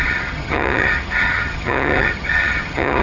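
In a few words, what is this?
breathing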